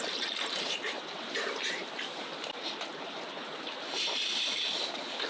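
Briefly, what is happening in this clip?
Pot of soup simmering on the burner, a steady bubbling crackle.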